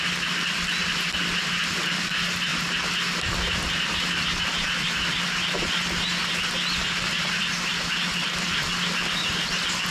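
Steady rain with a chorus of frogs calling in a rapid, even pulse; it starts and stops abruptly.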